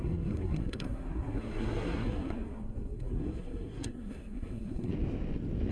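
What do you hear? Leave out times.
Wind buffeting the action-camera microphone of a tandem paraglider in flight, a low rumble.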